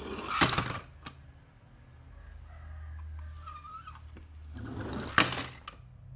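Toy cars pushed over an artificial grass mat with a rustle, then dropped into a plastic storage bin of toy cars, clattering loudly twice: about half a second in and again near the end.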